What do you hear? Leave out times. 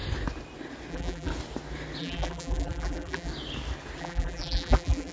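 Footsteps of hikers on a dirt and rock forest trail, irregular crunches and thuds with the low bumps of a hand-held camera carried while walking.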